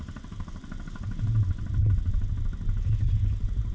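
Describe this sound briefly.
A small fishing boat's engine idling, a steady low putter of rapid even beats.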